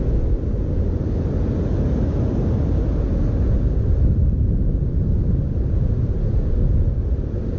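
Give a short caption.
Wind buffeting the camera's microphone outdoors: a steady, loud low rumble with no breaks.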